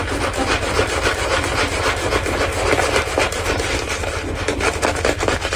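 Shaving brush being swirled over a lathered face: a faint, continuous bristly rubbing with many small ticks from the wet lather.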